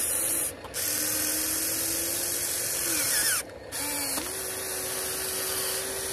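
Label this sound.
RC excavator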